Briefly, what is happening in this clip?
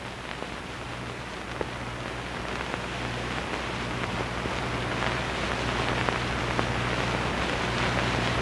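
Background noise of an old film soundtrack: a steady low mains hum under an even hiss.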